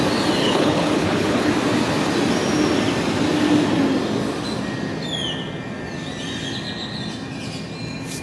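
Steady mechanical noise with a low hum, easing after about five seconds, with a few short high chirps over it.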